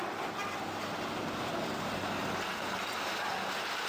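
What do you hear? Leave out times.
Excavator demolishing a concrete building: its diesel engine runs steadily under a continuous crunching, grinding and clattering of concrete and debris breaking and falling.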